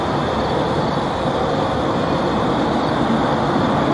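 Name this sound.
vehicle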